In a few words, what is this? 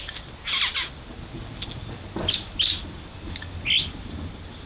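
bowerbird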